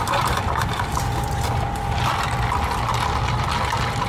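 Scattered small clicks and rustles as a paper straw wrapper is torn off and a plastic straw is pushed into the plastic lid of a fast-food drink cup.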